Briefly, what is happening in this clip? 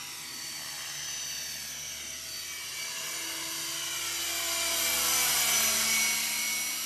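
Gaui Hurricane 425 electric RC helicopter with 465 mm blades in flight.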